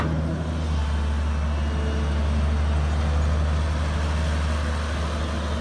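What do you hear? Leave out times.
Daewoo Solar 220LC excavator's diesel engine running steadily while the machine swings and works its boom and bucket, the engine note shifting as the hydraulics are loaded.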